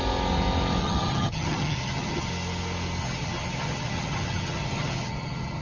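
A low, uneven mechanical rumble, then after an abrupt cut a steady motor hum with a hiss of air from a paint spray gun. The hiss thins out near the end.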